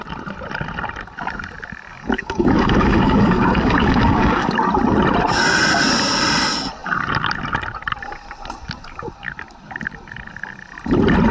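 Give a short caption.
Scuba diver breathing through a regulator underwater: a short hissing inhale through the regulator.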